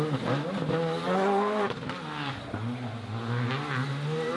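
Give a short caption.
Skoda Fabia Rally2 rally cars driving hard at speed, their turbocharged four-cylinder engines revving up and dropping back again and again through gear changes, with tyres scrabbling and sliding on gravel.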